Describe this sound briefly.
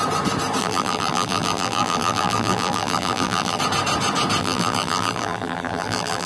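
Metal lathe running with a motorcycle rear wheel spinning in it as the cutting tool machines the hub's bore.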